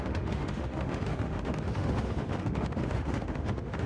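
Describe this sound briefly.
Running noise of the Humsafar Express train at speed, heard from on board: a loud, steady rush and rumble with wind buffeting the phone's microphone.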